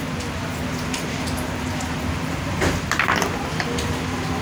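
Giant African land snail shells clicking and knocking against one another as a hand moves among them, with a quick cluster of clicks about two and a half seconds in and a few lighter ticks around it.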